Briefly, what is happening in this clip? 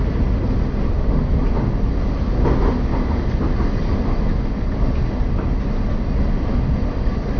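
Class 717 electric multiple unit running in tunnel, heard from inside the carriage: a steady low rumble of wheels on rail.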